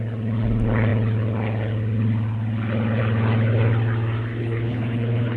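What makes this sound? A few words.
propeller aircraft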